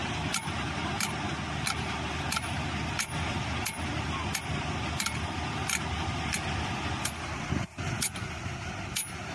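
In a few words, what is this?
hammer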